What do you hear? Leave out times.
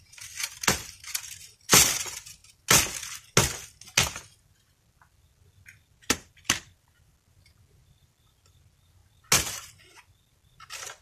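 Hatchet chopping a thin branch laid across a log.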